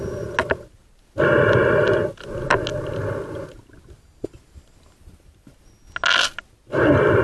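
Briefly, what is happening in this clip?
Sound picked up by an underwater camera: sharp knocks and scrapes on the housing.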